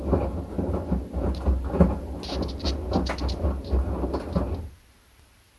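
LG 9 kg direct-drive front-loading washing machine tumbling a wet, soapy load: water sloshing and clothes thudding in the drum over a low rumble, with splashy ticks. It stops suddenly about five seconds in as the drum pauses.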